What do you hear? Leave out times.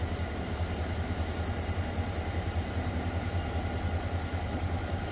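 Korail diesel-electric locomotive pulling a passenger train away from a station: a steady heavy engine rumble.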